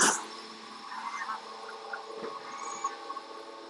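Documentary soundtrack in a scene transition: a short whoosh just after the start, then quiet steady held tones with a few faint chirps.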